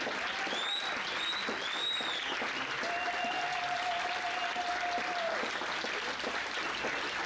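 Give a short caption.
Audience applauding steadily after a dance performance.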